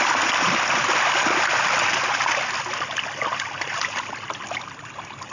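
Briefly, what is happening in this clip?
Churning splashing of a crowd of hybrid pangas catfish thrashing at the water surface.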